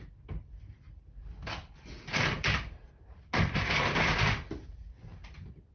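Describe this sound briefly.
Plastic Playmobil train track pieces being handled and pushed together.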